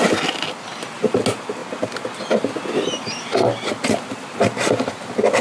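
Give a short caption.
Scissors snipping through a plastic ice cream box, with handling of the box: scattered sharp snips and clicks.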